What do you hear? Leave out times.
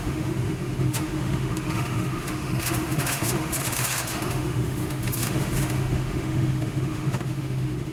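A steady low mechanical hum throughout, with scattered clicks, taps and scrapes as a screwdriver, pliers and wires are handled against the sheet-metal housing of a ceiling light fixture.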